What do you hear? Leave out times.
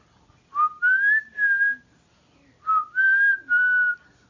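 A person whistling a tune in short gliding notes while a galah (rose-breasted cockatoo) joins in with four short, harsh, loud calls spread through the tune.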